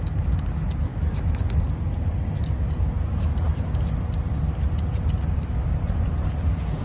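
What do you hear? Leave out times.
Barber's scissors snipping through hair in quick irregular runs of sharp little clicks.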